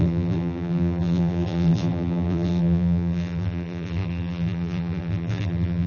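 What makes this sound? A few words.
electric fan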